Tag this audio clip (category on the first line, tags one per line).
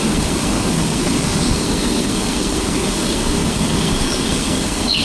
Soundscapes > Nature
Dendrophone
weather-data
alice-holt-forest
phenological-recording
data-to-sound
nature
sound-installation
modified-soundscape
raspberry-pi
field-recording
soundscape
artistic-intervention
natural-soundscape